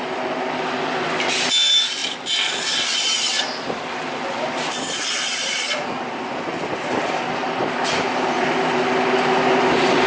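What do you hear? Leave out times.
Vertical metal band saw cutting through a multi-layer scrap copper-tube air-conditioner radiator to split it into single layers.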